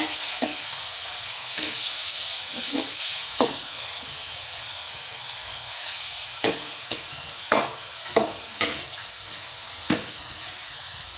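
Chopped onions sizzling steadily in hot oil in a kadai, stirred with a perforated metal slotted spoon that clicks and scrapes against the pan several times.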